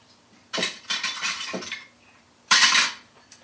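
Metal kitchen utensils clinking and clattering as they are rummaged through for a biscuit cutter: several small clinks, then one louder clatter about two and a half seconds in.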